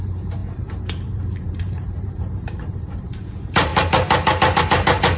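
Gas range burner igniter clicking rapidly, about eight sharp clicks a second for the last two seconds, as the burner knob is turned off past the light setting. Before it there is only a low steady hum and faint stirring in a pot.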